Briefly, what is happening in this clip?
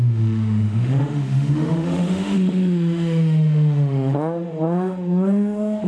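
Renault Clio rally car's engine revving hard, its pitch climbing and dropping again and again through gear changes and lifts.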